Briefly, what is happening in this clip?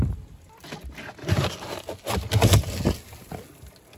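Handling noise while sheep are fed grain: irregular knocks, bumps and rustling.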